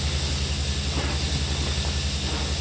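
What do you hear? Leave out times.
Abrasive sandblasting equipment running steadily: a constant air hiss over a low machine hum.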